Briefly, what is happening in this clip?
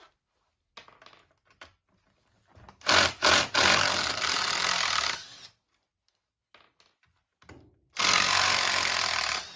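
Cordless drill-driver spinning out screws from a chainsaw.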